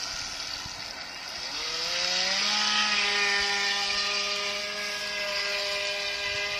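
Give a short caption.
Feilun FT009 RC speedboat's brushed electric motor whining as the boat runs across the water.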